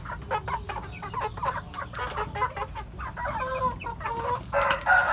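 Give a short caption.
Chickens clucking in many short, choppy calls.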